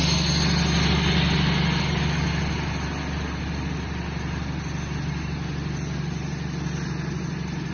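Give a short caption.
Two DB class 218 diesel-hydraulic locomotives with MTU 12-cylinder TB 11 engines pulling an InterCity train away from a stop.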